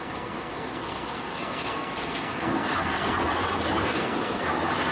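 Z3-class Melbourne tram running past at low speed, its motors humming and its wheels clicking over the track, getting louder about two and a half seconds in as it comes close.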